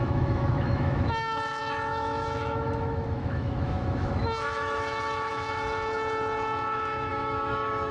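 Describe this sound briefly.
Diesel freight locomotive's multi-chime air horn sounding as the train passes.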